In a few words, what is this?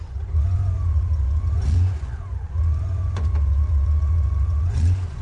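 engine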